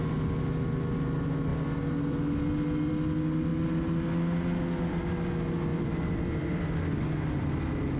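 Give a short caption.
Ski-Doo Renegade snowmobile engine running under way.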